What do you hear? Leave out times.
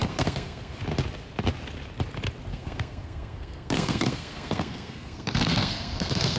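Aerial fireworks display: shells bursting in quick succession, a dense run of bangs and crackles with hardly a gap.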